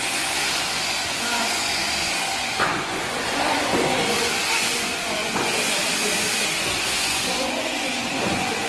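Electric shearing handpiece running as it cuts through alpaca fleece: a steady hissing buzz, with one brief click about two and a half seconds in.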